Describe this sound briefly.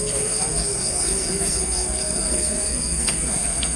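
Night insects, crickets, trilling steadily.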